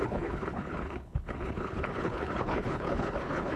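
Tupperware Quick Chef hand-cranked chopper being turned quickly, a steady rasping, rattling plastic noise as its three blades chop a pound of strawberries, with a brief break about one and a half seconds in.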